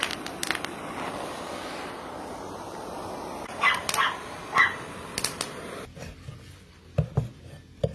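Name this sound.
dog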